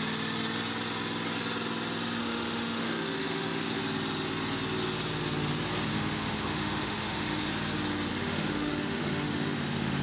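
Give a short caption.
Heavy diesel truck engine running under a heavy load of logs.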